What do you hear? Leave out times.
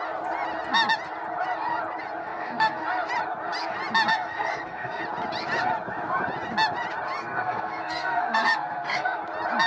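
A large flock of snow geese calling overhead: a dense, unbroken chorus of many overlapping honks.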